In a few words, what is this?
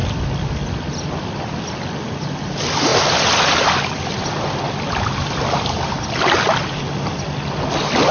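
ocean waves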